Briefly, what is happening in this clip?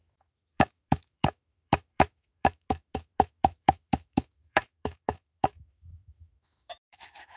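A cleaver chopping on a thick round wooden chopping board.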